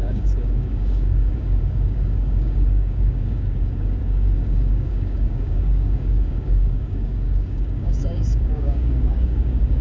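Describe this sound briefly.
Steady low rumble of a car driving at road speed, heard from inside the cabin: engine and tyre noise on a paved highway.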